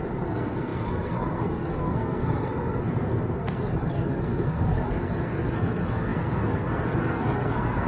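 Steady road and engine noise of a car cruising on a highway, heard from inside the cabin.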